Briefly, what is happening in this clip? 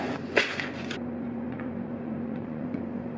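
A utility knife scrapes as it scores a sheet of acrylic along a steel ruler, with a wavering squeak.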